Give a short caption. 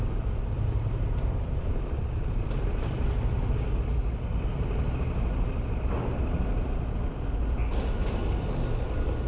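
Honda Africa Twin 1100's parallel-twin engine running steadily at low road speed as the motorcycle rolls along, with most of its sound in the low range.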